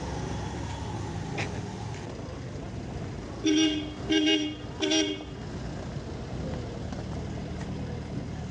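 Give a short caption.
Vehicle horn honking three short times in quick succession, over steady street traffic noise.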